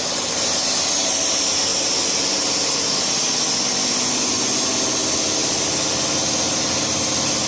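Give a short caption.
Cable-making factory machinery running steadily: a continuous hum of several held tones under a high hiss.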